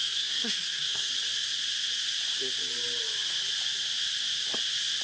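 Steady chorus of insects droning in a high register, with a faint short call about two and a half seconds in.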